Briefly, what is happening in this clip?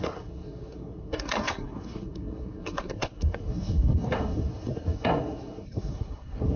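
Footsteps on a ship's steel deck, with scattered sharp clicks, knocks and scrapes from the gear being carried.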